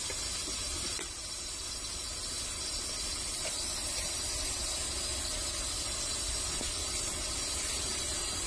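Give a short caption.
Small wood fire burning in a brick-lined pit: a steady hiss with two sharp crackles early on, over a low rumble.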